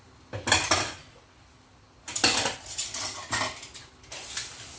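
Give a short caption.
Cooking pans, dishes and metal utensils clattering and clinking as they are washed up, in a string of separate knocks and scrapes.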